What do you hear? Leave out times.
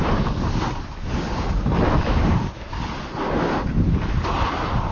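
Wind buffeting a head-mounted camera's microphone during a ski descent, a steady low rumble. Over it, skis hiss and scrape through the snow in swells that rise and fall with each turn.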